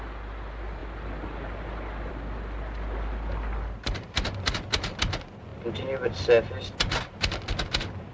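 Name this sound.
typewriter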